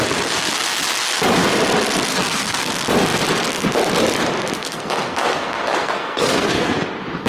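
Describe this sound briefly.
Aerial fireworks shells bursting one after another in quick succession, many loud bangs with little pause between them.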